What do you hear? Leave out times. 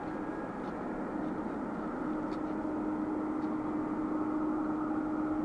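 Jet engines of the Japanese government's Boeing 747-400 running steadily.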